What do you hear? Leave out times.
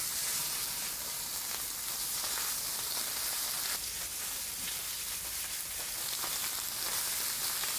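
Thick slabs of pork neck sizzling in hot oil on a cast-iron cauldron-lid griddle, the fat searing hard. The sizzle starts suddenly as the meat goes on and runs steadily.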